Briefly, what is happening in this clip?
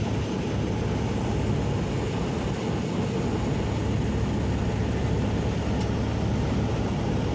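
Light propeller airplane's engine and propeller running steadily, with airflow noise, heard inside the cabin during the descent toward landing. A low hum sits under the rushing noise and holds steady throughout.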